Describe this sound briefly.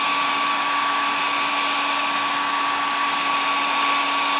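Hair dryer running steadily, blowing hot air to heat-shrink a cellophane diaphragm tight.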